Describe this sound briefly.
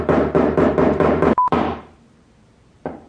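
Small hammer driving a nail into a wooden kit piece.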